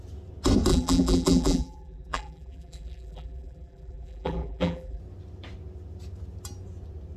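Kitchen bowls and a spatula knocking: a fast run of about six knocks with a short ring, as softened cream cheese is knocked out of a glass bowl into a stainless steel mixing bowl. Two softer knocks follow a few seconds later.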